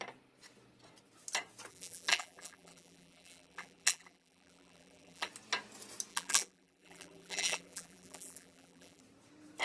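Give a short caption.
Hard floor tiles clinking and knocking against each other and the floor as they are handled and set in place, irregular sharp taps with quieter scraping between.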